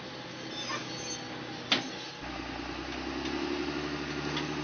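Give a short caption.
A heavy diesel farm machine's engine running steadily under load while a grain wagon is hauled along a rough track.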